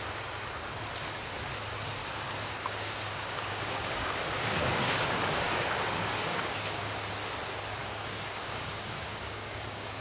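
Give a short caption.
Sea waves washing ashore over a steady hiss of surf.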